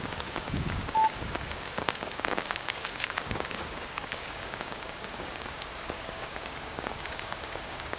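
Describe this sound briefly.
Open-air ambience.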